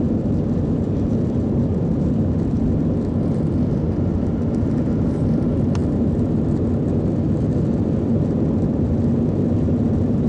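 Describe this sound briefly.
Inside the cabin of an Airbus A319 climbing after takeoff: the jet engines at climb power make a steady, deep drone with a steady hum in it, unchanging throughout.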